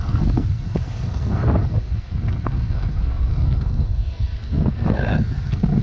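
Strong wind buffeting the microphone: a loud, steady low rumble, with choppy water lapping against the boat.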